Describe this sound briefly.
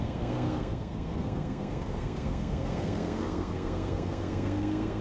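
Honda CRF100F dirt bike's single-cylinder four-stroke engine running under way on a gravel trail, its revs climbing and dropping again and again as it is ridden through the gears.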